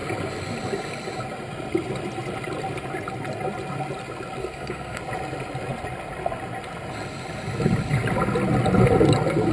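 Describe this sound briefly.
Underwater ambience with the bubbling rumble of scuba divers' exhaled regulator bubbles.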